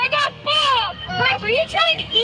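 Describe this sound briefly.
High-pitched, sped-up character voices chattering too fast to make out words, over a low steady hum.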